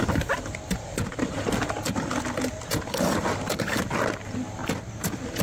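Irregular sharp knocks and clatter of hard objects, about two a second.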